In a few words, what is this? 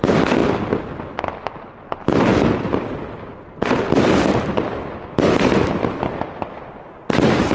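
firework battery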